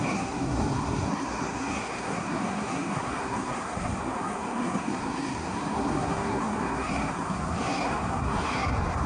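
Wind buffeting the microphone: a steady rush with uneven low rumbling. Short high chirps come through a few times, several close together near the end.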